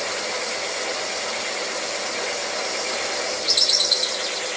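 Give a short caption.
Milling machine spindle running with a 9/16-inch four-flute end mill in a drill chuck, plunge-drilling a cast plate under hand feed.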